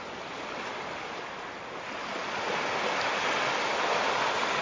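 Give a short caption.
Small waves breaking and washing up a sandy beach.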